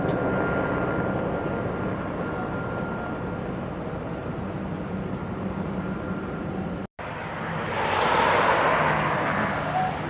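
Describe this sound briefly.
Road traffic and idling vehicle engines: a steady engine hum.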